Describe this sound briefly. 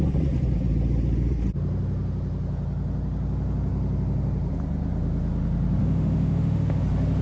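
Jeep Wrangler Rubicon 392's 6.4-litre HEMI V8, through an aftermarket exhaust, rumbling at low revs as the Jeep crawls over rocks, with scattered knocks and clatter of tyres on stone.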